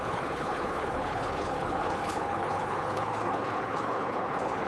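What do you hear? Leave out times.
Bristol VR double-decker bus heard from on board while under way.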